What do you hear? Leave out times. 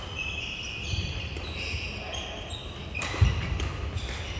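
Badminton players' court shoes squeaking on a sports-hall floor during a rally.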